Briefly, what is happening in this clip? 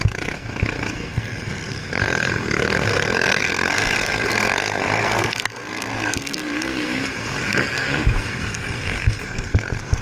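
Motocross dirt bike engine at race pace, its revs rising and falling repeatedly as it accelerates out of turns and shifts, heard onboard with wind rushing on the microphone. Sharp knocks and clatter from the bike over the rough track come through often.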